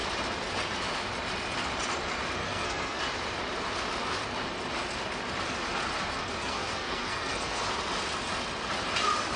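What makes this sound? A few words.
freight train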